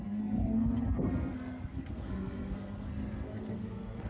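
Rally car engine running hard out of sight, one steady note that sags slightly in pitch and fades after about a second and a half as the car moves away.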